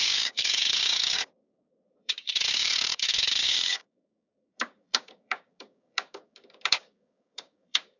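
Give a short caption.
Small neodymium magnet balls clicking sharply as they snap together and are pressed into place, in irregular runs of clicks.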